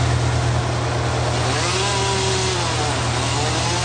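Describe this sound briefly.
Engine of a tree crew's bucket truck running steadily with a low drone, while a higher whining note rises and falls several times above it.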